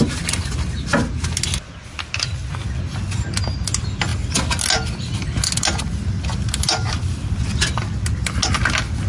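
Metal tools clicking and clinking against the engine block as the crankshaft position sensor's mounting bolts are tightened: irregular sharp clicks, a few louder ones past the middle, over a low steady hum.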